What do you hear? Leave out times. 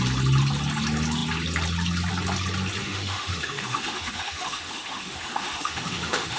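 Water running steadily down a grooved stone water wall and splashing into a small pond.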